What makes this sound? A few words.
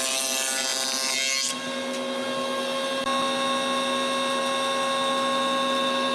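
power sander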